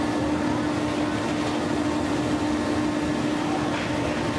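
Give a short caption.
Heavy diesel machinery running steadily at constant speed: a continuous hum with one strong steady tone over a broad rushing noise, never changing in pitch or level.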